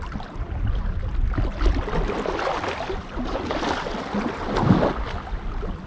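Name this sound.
sea water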